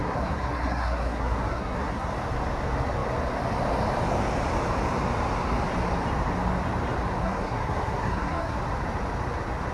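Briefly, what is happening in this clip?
Steady city traffic noise heard from a moving motor scooter.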